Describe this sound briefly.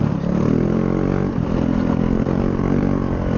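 A Yamaha Fascino scooter's single-cylinder engine running through an aftermarket Akrapovic exhaust with the dB killer removed, on the move. The engine note climbs and falls back several times as the throttle is opened and closed.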